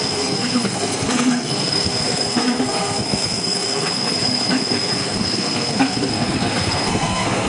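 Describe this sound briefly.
Rhaetian Railway Bernina line train running through tight curves, its wheels squealing in a steady high tone over the continuous running noise of the cars on the track.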